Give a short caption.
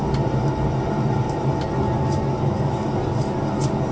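A steady low mechanical hum at an even level.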